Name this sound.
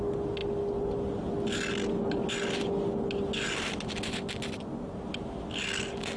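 scraping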